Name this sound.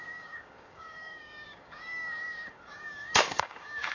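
gunshot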